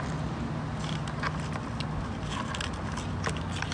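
A few faint clicks and taps of a plastic take-up spool being seated in a Mamiya RB67 film back, over a steady low background hum.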